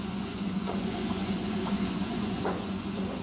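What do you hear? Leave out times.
Steady roar from a commercial gas wok range, with metal ladles and spatulas clanking and scraping in woks as food is stir-fried, and frying sizzle.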